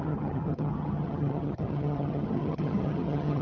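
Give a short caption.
Steady low wind rumble with no distinct events.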